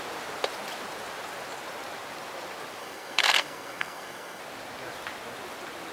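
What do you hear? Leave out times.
Steady outdoor background hiss.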